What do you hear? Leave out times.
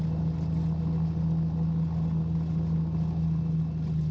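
Cessna 404 Titan's twin turbocharged six-cylinder Continental piston engines running at low taxi power, heard from the cockpit, the two engines slightly out of step so the drone pulses in a steady beat.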